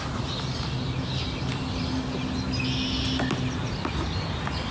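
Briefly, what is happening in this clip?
Shovel scooping potting soil from a plastic tub, with a few sharp knocks of the blade against the tub.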